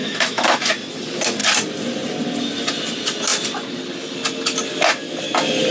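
Wooden boards knocking and clattering as lumber is handled and laid down on a table, a few scattered knocks with one sharp, louder knock about four and a half seconds in.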